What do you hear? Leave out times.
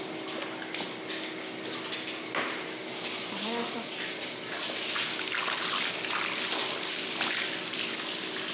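Water from a hose spraying and splashing over cut sections of shark as they are rinsed.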